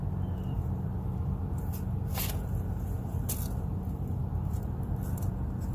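A thin cord being handled and knotted by hand: soft rustling with a few sharp ticks, the loudest about two and a half and three and a half seconds in, over a steady low rumble.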